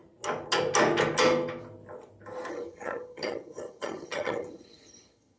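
Steel trailer swivel hitch on a walk-behind tractor being rocked back and forth by hand, its joint clunking in a quick, irregular series of metal knocks that fade out near the end: the knocking is the play in the swivel joint.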